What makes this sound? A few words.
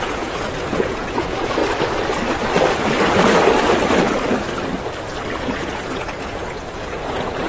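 sea waves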